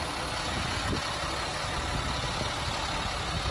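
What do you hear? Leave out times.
Caterpillar 3126 turbocharged inline-six diesel of an M1084A1 6x6 military cargo truck idling steadily.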